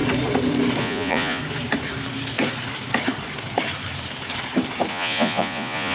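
Wooden spatula stirring a thick chili-paste fish mixture in a wok, the food sizzling steadily while the spatula knocks against the pan in irregular sharp taps.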